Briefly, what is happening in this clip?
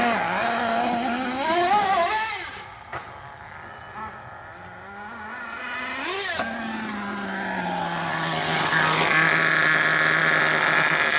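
HPI Firestorm RC truck's nitro two-stroke glow engine revving up and down over and over as the truck is driven.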